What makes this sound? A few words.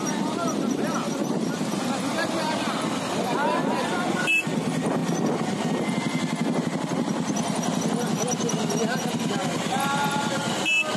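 motorcycle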